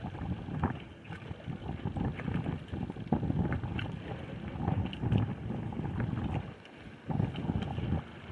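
Wind buffeting the microphone over open water: a rough, gusting rumble that rises and falls, with a brief lull a little before the end.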